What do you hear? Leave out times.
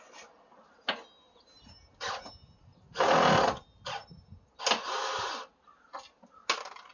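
Cordless drill driving self-tapping screws through a steel blade strip into a wooden beam, run in short bursts of the trigger.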